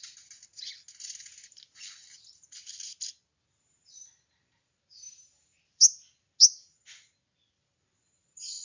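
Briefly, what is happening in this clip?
Male olive-backed sunbird singing.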